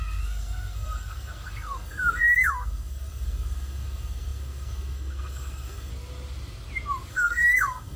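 Black-naped oriole singing: soft warbling notes, then two loud fluty whistled phrases about five seconds apart, each rising sharply and then gliding down.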